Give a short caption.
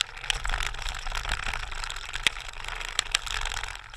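Water splashing and sloshing with rattling knocks as a striped bass is brought to the surface and netted, heard through the housing of a line-mounted Waterwolf underwater camera.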